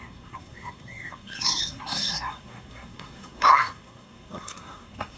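Chihuahua puppies yipping and whimpering in a string of short, high-pitched, falling cries. The cries grow louder about one and a half seconds in, and there is one loud, sharp yelp past the middle.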